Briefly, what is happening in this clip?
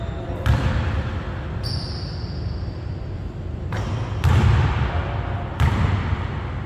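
A basketball bouncing and thudding on a hardwood gym floor at irregular intervals during play, with short high squeaks in between. Each impact echoes around the large hall.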